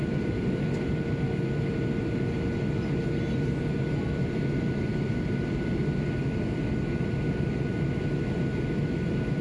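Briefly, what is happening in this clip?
Cabin noise of a Boeing 737 descending on approach, heard inside the cabin by the wing: a steady low rumble of engines and airflow with a steady high whine over it.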